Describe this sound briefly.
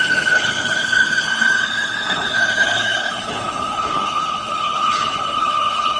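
Siemens-propulsion R160 New York City subway trains pulling into the station.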